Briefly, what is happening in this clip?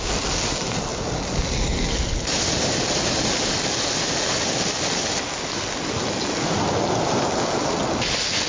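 Thick beef steak searing in a hot cast-iron skillet, a steady fat-spitting sizzle that grows louder and softer in sudden steps.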